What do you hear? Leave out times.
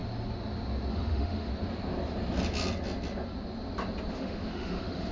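Flexity Berlin tram running on street track, its traction motor whine rising in pitch as it gathers speed, with wheel and rail rumble and a few sharp clicks.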